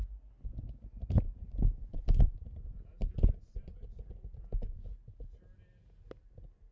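Computer keyboard typing and clicking, with heavy thumps against the desk close to the microphone, loudest about one to three seconds in and thinning out near the end.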